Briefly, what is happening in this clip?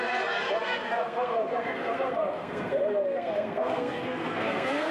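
Several motorcycle-engined carcross buggies racing on a dirt track, their engines revving up and down over one another as they accelerate and lift through the corners.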